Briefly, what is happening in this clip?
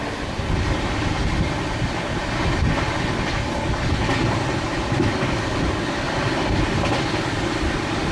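Passenger coach wheels clattering over rail joints at speed, with a few heavier clacks along the way.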